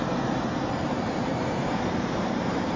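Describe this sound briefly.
Light single-engine propeller aircraft's engine and propeller droning steadily, heard inside the cockpit on the landing approach.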